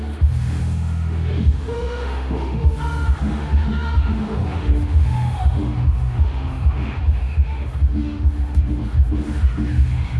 Gravação da Manifestação 15M - Contra Cortes na Educação Pública Brasileira e contra a Reforma da Previdência. Gravação do momento em que os manifestantes ocupam a avenida Paulista. Gravado com Zoom H4n - Mics internos - 120°
Reconding of 15M Public act against expense cut in education proposed by Jair Bolsonaro and against the Social Security Reform presented by Paulo Guedes. Recording of the moment of occupation of the avenue by the protesters. Recorded on Zoom H4n - Internal Mics - 120º